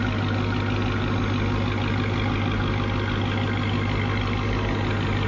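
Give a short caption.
Supercharged 6.2-litre Hemi V8 of a Dodge Charger Hellcat idling steadily through a freshly installed Corsa Extreme cat-back exhaust, free of exhaust leaks. A few faint clicks sound over it.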